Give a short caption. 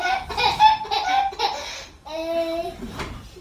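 A baby laughing.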